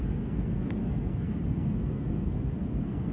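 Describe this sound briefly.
Steady cabin noise of an Airbus A319 airliner on approach, heard from a window seat: an even drone of jet engines and rushing air, heaviest in the low range.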